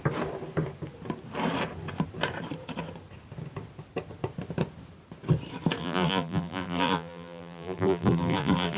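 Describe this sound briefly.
Irregular rubbing, scraping and light taps as circuit boards, a ribbon cable and test leads are handled and shifted on a wooden tabletop.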